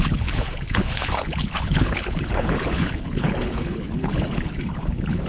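Wind buffeting the microphone with a steady low rumble, and feet splashing through shallow water during the first couple of seconds as people wade in from the shore.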